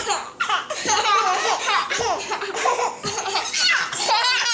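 A baby laughing hard, a string of short laughs that builds to a quick run of high-pitched laughs near the end.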